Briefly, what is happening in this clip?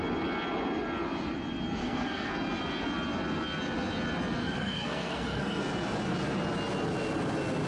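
Airbus A320-200 airliner's jet engines at take-off thrust as it climbs out overhead.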